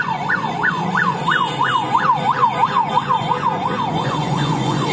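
Vehicle siren in fast yelp mode, about three rising-and-falling sweeps a second, fading near the end, over the engine noise of a passing convoy of motorcycles.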